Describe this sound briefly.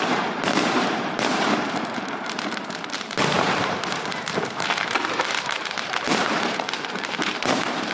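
Aerial fireworks display.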